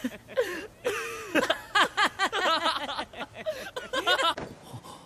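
Men laughing, a run of chuckles that trails off about a second before the end.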